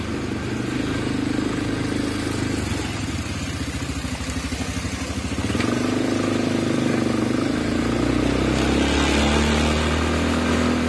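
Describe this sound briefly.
Small motorbike engine running while riding, its pitch shifting several times as the speed changes.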